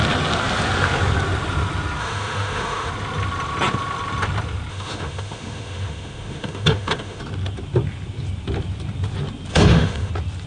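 Mazda hatchback's engine running as the car pulls in and stops, with a sharp click about seven seconds in and a loud car-door slam near the end.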